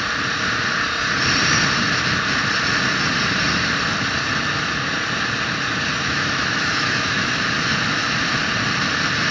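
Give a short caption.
A vehicle driving along at a steady pace, heard from on board: an even, unchanging drone of running noise.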